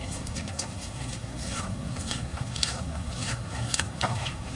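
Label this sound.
deer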